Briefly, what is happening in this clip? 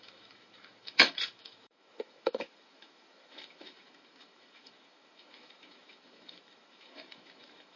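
Light clicks and knocks of 3D-printed plastic wheels and drive-shaft parts being handled on a wooden tabletop.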